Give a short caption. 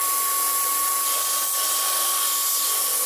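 Belt grinder running with a steady whine and hiss as a pattern-welded steel knife blade is ground against the abrasive belt.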